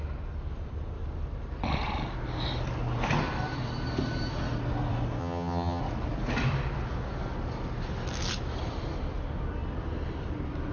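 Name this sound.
truck cab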